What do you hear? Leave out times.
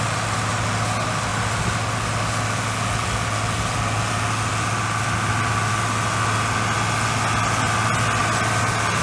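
John Deere tractor's diesel engine running steadily under load as it pulls a New Holland 640 round baler picking up hay.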